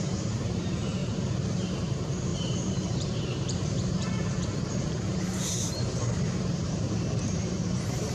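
Steady low hum of road traffic, with faint high chirps scattered over it.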